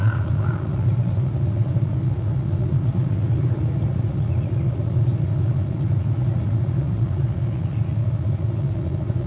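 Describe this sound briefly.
Steady low rumble and hum throughout.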